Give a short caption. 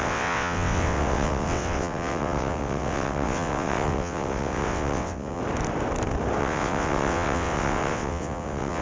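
Freefall airflow blasting the microphone of a hand-held action camera during a tandem skydive: a loud, steady rush of wind noise.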